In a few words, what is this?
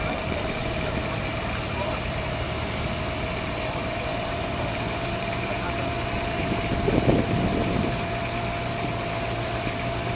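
vehicle door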